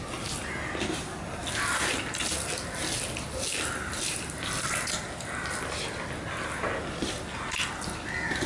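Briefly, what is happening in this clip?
Eating with the hand: fingers kneading rice and curry on a steel plate, and wet chewing and smacking. A few sharp clicks stand out.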